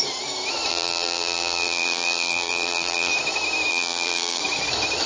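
Electric drill with an 18 mm cutter boring through a steel boiler flue pipe, running steadily: a loud high whine over the scrape of cutting metal.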